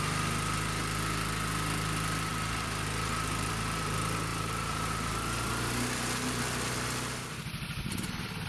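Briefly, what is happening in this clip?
Small single-cylinder side-shaft engine, a 7 hp Harbor Freight-style motor, running steadily as it drives a homemade quad through a belt variator and chain.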